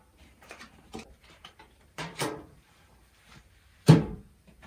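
Playing cards handled and slapped down onto a metal serving tray: soft clicks of the cards, two slaps a little after two seconds in, and a louder slap about four seconds in.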